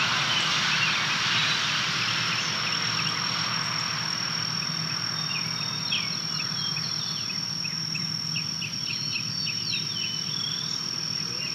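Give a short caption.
A steady high-pitched insect trill.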